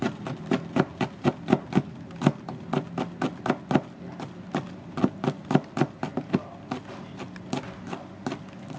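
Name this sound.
striking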